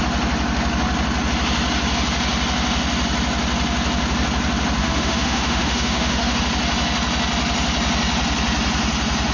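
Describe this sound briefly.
Band sawmill running steadily with a constant low machine hum, its blade hissing as it cuts through a hard teak log; the high cutting noise swells and eases in stretches as the log is fed through.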